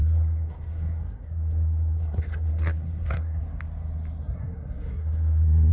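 A low rumble that swells and fades several times, with a few light clicks and scrapes around the middle as gloved hands dig into loose garden soil.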